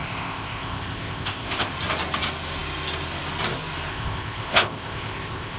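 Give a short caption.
Heavy excavator diesel engines running steadily.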